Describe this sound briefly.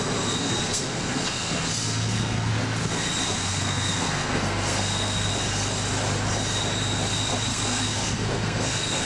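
Fiat ALn 668 diesel railcar under way, heard from an open window: its diesel engines run with the pitch stepping up and down, over the noise of the wheels on the rails.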